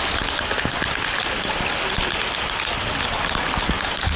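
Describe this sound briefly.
Heavy rain falling steadily.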